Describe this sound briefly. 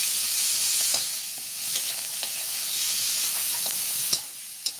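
Minced pork frying in hot oil in a wok with garlic and onion, a steady loud sizzle, while a metal spatula stirs it with frequent scraping clicks against the pan.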